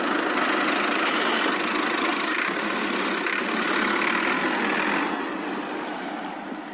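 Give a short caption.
Steady engine-like running sound of a homemade model tractor.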